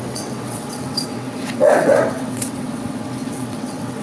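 A Shiba Inu–American Eskimo mix puppy gives one short, two-part bark about two seconds in, over faint high clicks scattered through.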